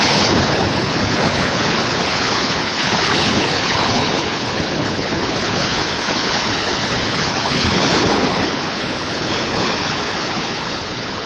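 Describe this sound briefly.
Small Baltic Sea waves breaking and washing up a sandy beach: a steady wash of surf that swells with each breaking wave.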